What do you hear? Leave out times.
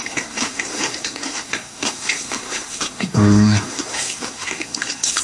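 Close-up chewing of a breaded, deep-fried chicken strip: many small crunches and chewing noises throughout.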